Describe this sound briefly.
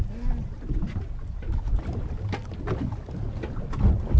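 Wind buffeting the microphone on a small boat at sea, with scattered knocks and clicks from handling on deck.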